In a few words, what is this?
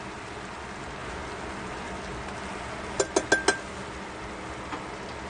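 tongs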